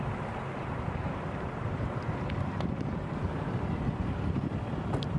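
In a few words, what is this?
wind and traffic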